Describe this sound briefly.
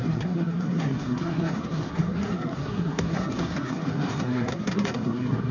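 Off-road vehicle engine running steadily under load while driving over a rough track, with a few short knocks and rattles from the vehicle.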